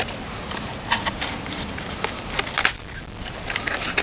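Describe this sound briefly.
Birch bark being peeled and torn off a log by hand: irregular crackling and snapping.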